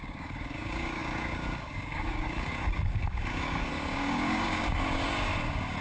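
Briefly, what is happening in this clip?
Dirt bike engine running hard on a race trail, its pitch rising and falling as the rider works the throttle, with repeated knocks and clatter from the bike bouncing over rough ground.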